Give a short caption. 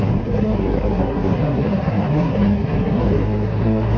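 Yamaha Sniper 150 motorcycle's single-cylinder four-stroke engine running steadily while riding, with wind rushing past. The engine note shifts slightly in pitch a few times.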